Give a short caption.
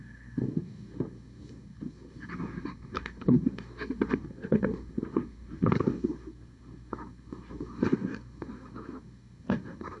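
Fingers handling a cardboard smartphone retail box.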